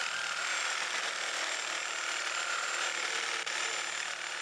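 Reciprocating saw running steadily, its blade cutting through a thick lumber brace to cut out an angled notch.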